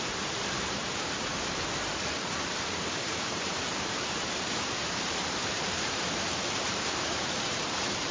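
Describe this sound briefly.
Yoro Falls, a waterfall about 32 m high, heard close: a loud, steady rush of falling water.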